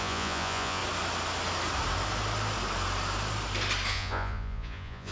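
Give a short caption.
Heavy truck noise: a steady low rumble under a loud rush, starting abruptly.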